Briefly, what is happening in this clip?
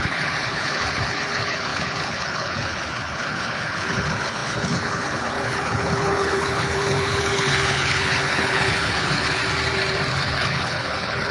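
Model railway locomotive running around the layout: a steady whirring hum of its small electric motor and wheels on the track.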